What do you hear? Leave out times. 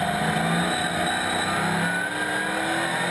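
Chevrolet ZZ4 small-block V8 of a Camaro Cup race car, heard from inside the stripped cockpit under racing load, its pitch rising and falling several times as the driver accelerates and lifts through the corners.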